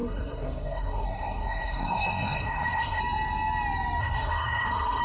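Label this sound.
siren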